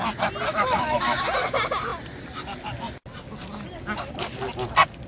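A crowd of greylag and Egyptian geese honking, many short calls overlapping, thinning out after about two seconds. A single sharp tap near the end.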